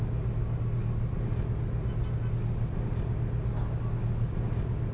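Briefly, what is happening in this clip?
Steady, loud mechanical rumble with a strong low hum, unchanging throughout.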